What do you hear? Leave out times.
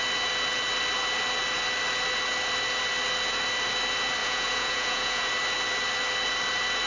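Two clicks.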